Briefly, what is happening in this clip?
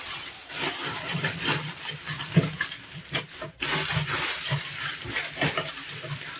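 Aluminium foil crinkling and rustling as it is folded and pressed around a whole chicken by hand, in a continuous run of small crackles.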